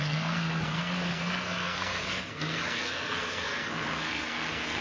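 Off-road 4x4's engine running hard under load on a muddy wooded slope, its note holding steady, then breaking off briefly about halfway before picking up again.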